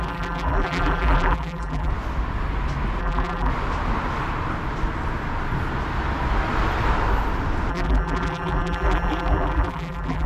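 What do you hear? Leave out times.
Road traffic.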